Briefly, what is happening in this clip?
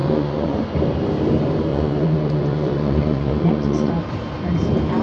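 Inside a moving city bus.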